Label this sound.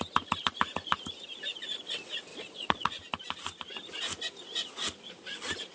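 bamboo work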